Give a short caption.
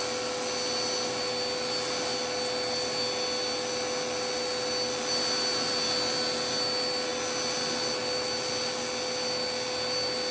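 Vacuum cleaner running steadily with its bare open hose sucking fluffy lint and fine dust out of carpet: a constant rush of air with a steady motor whine, and a few faint ticks of debris going up the hose.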